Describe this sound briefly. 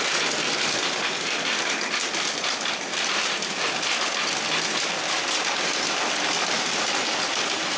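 Hornby O gauge clockwork tinplate tank locomotive and its wagons running on tinplate track: a steady, dense rattling clatter of the clockwork motor and the wheels over the rail joints.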